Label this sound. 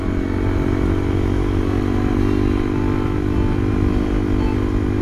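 motorcycle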